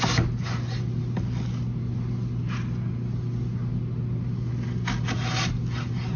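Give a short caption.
Chef's knife slicing raw potato into fry strips on a plastic cutting board: a few scattered knocks and scrapes of the blade.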